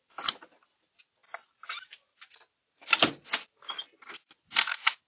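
Clicks, knocks and rattles of a front door and its lock, with keys jangling, heard through a doorbell camera's microphone; the heaviest knocks come about three and four and a half seconds in.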